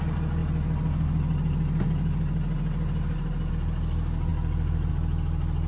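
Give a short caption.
A 2012 Blue Bird Vision school bus engine idling steadily.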